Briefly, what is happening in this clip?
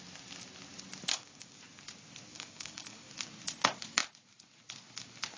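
Wood fire crackling, with sharp pops at irregular intervals over a soft steady hiss.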